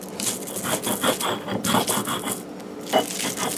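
Stone grinder worked by hand over a flat sil grinding stone, grinding shrimp: repeated rough scraping strokes, about two or three a second, starting about half a second in.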